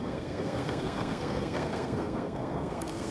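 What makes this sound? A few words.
wind and traffic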